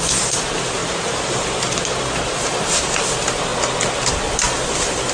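A few light plastic clicks at irregular spacing as a small screwdriver pries at the plastic screen bezel of an Asus Eee PC netbook, working it off its snap-in clips.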